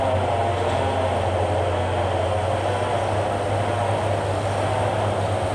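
Hitachi Zaxis hydraulic excavator's diesel engine running steadily under working load, its whine wavering up and down in pitch.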